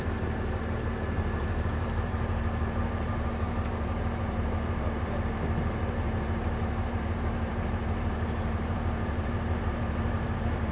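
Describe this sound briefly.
Heavy-duty tow truck's diesel engine idling steadily, a low rumble with a constant hum over it.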